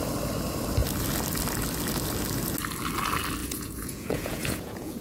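Hot water poured from a camping pot into a plastic bowl of instant noodles: a faint trickle and splash, with one short click about four seconds in.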